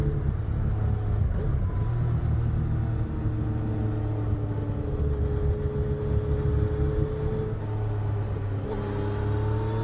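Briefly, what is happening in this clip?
Yamaha Tracer 900's three-cylinder engine running under way, its pitch rising and falling with the throttle and gear changes.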